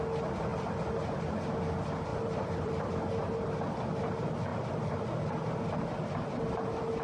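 Heidelberg Speedmaster SM 102 five-colour sheetfed offset press running: a steady mechanical clatter with one steady tone running through it.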